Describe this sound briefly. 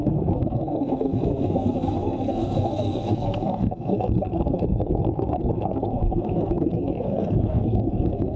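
Underwater sound of scuba diving: a steady low rumble of water and bubbles against the camera.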